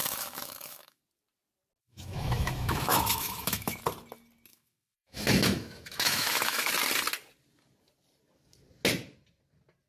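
A car tyre rolling over small objects on concrete and crushing them: crunching, cracking and breaking in four separate bursts with dead silence between. The loudest is a sharp crack a little past the middle, and the last burst is a brief crack near the end.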